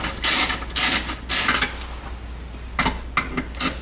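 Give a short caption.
Hand tools clicking and clinking on a Briggs & Stratton small engine as the two screws holding its throttle lever are backed out.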